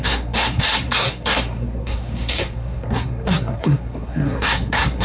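A string of short, irregular squeaks and clicks as the overhead track of a vinyl accordion door is pressed against the head jamb and a cordless drill is set to its mounting screw.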